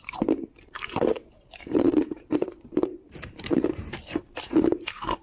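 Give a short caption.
Hard, clear ice being bitten and chewed: a long run of sharp, irregular crunches.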